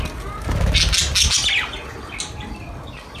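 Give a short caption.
A flock of budgerigars chattering and squawking.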